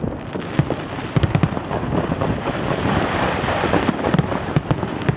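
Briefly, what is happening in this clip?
Aerial firework shells bursting in quick succession: many sharp bangs over a continuous crackling hiss.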